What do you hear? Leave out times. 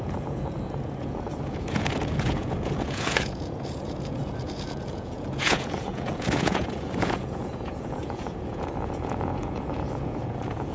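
Road noise inside a moving car's cabin: a steady low rumble of engine and tyres.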